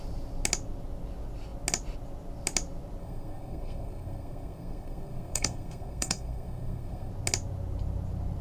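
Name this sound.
clicks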